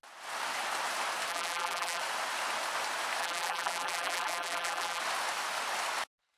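Heavy rain pouring down in a steady hiss, with a stream of runoff water splashing onto a stump. It cuts off abruptly near the end.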